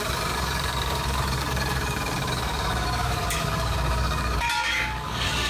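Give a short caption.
Electric chop saw running, its 14-inch green abrasive cut-off wheel grinding through steel bar with a harsh, hissing grind over the motor's whine.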